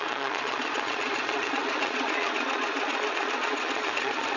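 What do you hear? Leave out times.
Engine lathe running, its spinning cylinder head being faced by a cutting tool: a steady mechanical whir with a constant hum from the drive.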